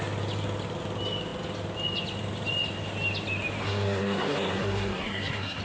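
Small birds chirping and giving short high whistles, over the steady hum of a motor vehicle engine that swells and fades again about four seconds in, as if passing by.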